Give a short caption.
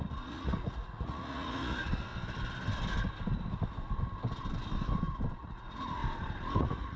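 A 1983 Yamaha IT 250's two-stroke single-cylinder engine revving up and down hard on a rough trail, with the bike clattering over bumps.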